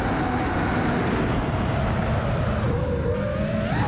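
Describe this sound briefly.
Brushless motors and propellers of an iFlight Nazgul Evoque F5 5-inch FPV quadcopter whining, heard from the onboard camera with wind rush.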